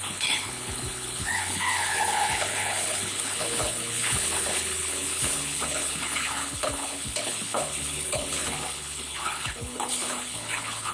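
Chopped tomato, onion and garlic sizzling in hot oil in a pot while a metal fork stirs and scrapes them, with frequent light clicks of the fork against the pot.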